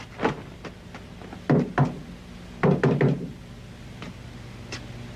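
Knocking on a wooden door: a single knock, then two, then a quick run of three or four, and a faint last knock near the end.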